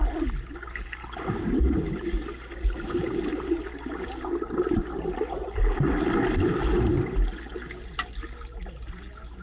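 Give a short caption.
Muffled rushing and bubbling water heard underwater as a swimmer plunges in and clouds of air bubbles stream past.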